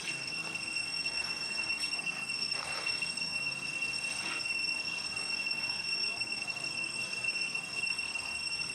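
Steady high-pitched insect drone at one unchanging pitch, with a few faint brief rustles.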